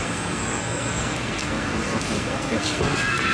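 Outdoor background with faint distant voices, a thin high whistle in the first second and a short pitched call about three seconds in.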